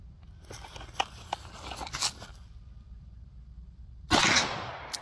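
Clothing rustle and a few clicks as a 6-inch Smith & Wesson 686 revolver is drawn from under a jacket, then a single .357 Magnum shot about four seconds in, with a long decaying echo, followed by one sharp click.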